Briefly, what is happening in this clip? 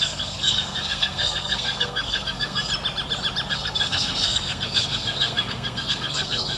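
Many wild birds calling at once: a dense chorus of rapid, high chirps and chatter.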